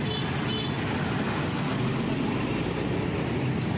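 Busy road traffic passing close by: the steady engine and tyre noise of a box truck, motorcycles and motorized tricycles.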